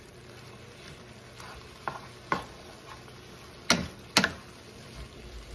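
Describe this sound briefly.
Beef bulgogi and onions frying in a stainless steel skillet with a low, steady sizzle while being stirred with a slotted spoon. The spoon knocks and scrapes against the pan in irregular sharp clacks.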